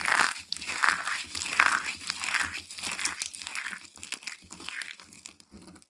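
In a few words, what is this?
soap crunching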